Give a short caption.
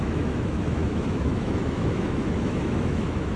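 Steady rushing of a flood-swollen river's fast, churning water.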